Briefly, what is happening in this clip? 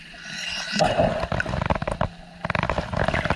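Water splashing and gurgling in irregular gushes.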